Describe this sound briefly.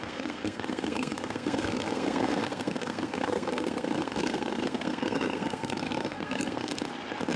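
Kerala temple-festival fireworks (vedikkettu): a continuous rapid barrage of firecrackers and shells going off, a dense unbroken crackle of bangs at a steady loud level.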